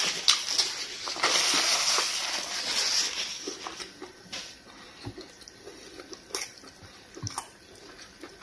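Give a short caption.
Close-miked chewing and biting of soup-coated chicken and fish, with many short, sharp wet mouth clicks scattered throughout.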